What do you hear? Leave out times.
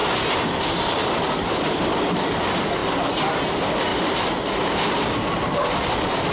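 Interior of a 1985 R62A subway car running through a tunnel: a steady, loud rumble of wheels on rail.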